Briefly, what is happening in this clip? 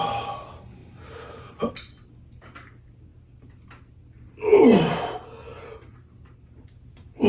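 A man straining through a set of dumbbell lateral raises taken to failure: heavy breaths and effort grunts, several falling in pitch.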